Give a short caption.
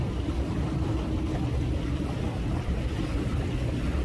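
A boat's engine running steadily as a low rumble, with wind blowing on the microphone over it.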